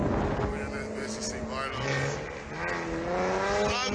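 Car engines running: a loud rushing noise fades in the first second, then steady engine tones, with one engine note rising near the end as it revs up.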